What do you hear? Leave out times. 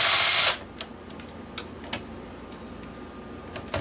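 Power drill-driver backing out screws that hold a PlayStation 3's power supply.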